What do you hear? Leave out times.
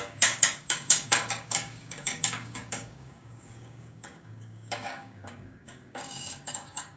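Multimeter test probes clicking and scraping against the metal chassis and terminals of a microwave oven.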